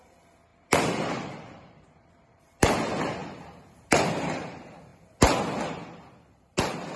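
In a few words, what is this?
revolver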